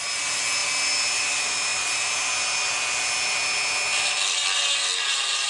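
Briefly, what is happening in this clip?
Dremel 4000 rotary tool with a porting bit grinding out the ports of a Chinese 80cc two-stroke bicycle engine's cylinder: a steady high whine with grinding.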